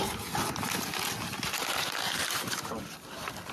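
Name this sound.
cardboard rustling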